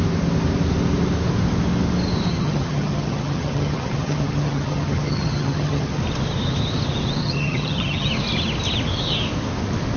Waters Edge - Spring Afternoon
Microphone in the front of the house facing the street. Birds, traffic, planes, and the neighbors can be heard.
Washington County, Minnesota, United States, 2 April, ~13:00